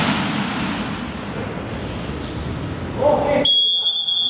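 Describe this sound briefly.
Indoor volleyball practice in a large echoing hall.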